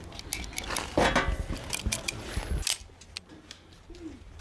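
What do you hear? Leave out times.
Metal clicks as 9mm cartridges are pressed one by one into a pistol magazine.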